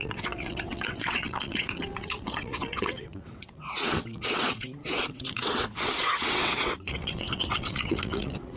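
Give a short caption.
Close-miked chewing of a mouthful with small wet clicks.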